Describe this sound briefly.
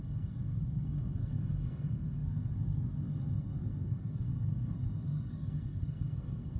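Steady low engine and tyre rumble inside a moving car's cabin.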